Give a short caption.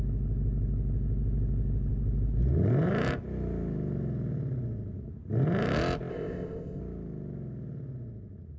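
Ford Mustang Dark Horse's 5.0-liter Coyote V8 idling through its active-valve quad-tip exhaust.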